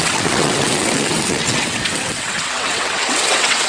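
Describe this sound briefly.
Wind buffeting the microphone over lapping water: a steady rushing noise.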